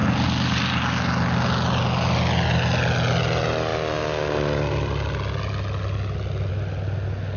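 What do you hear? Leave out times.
Grumman TBM-3R Avenger's Wright R-2600 fourteen-cylinder radial engine running at full power on the takeoff run and climb-out.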